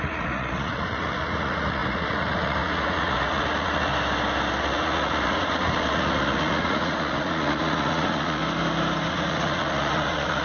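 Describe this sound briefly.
Massey Ferguson 385 tractor's four-cylinder diesel engine running steadily under load while pulling a disc harrow through dry soil.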